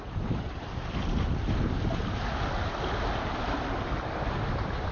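Ocean surf washing over jetty rocks, a steady noise, with wind rumbling on the microphone.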